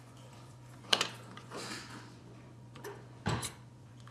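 Small clicks and taps of handling a ceramic fuse in an open multimeter's fuse clips: one sharp click about a second in, and a louder cluster of clicks with a dull knock near the end.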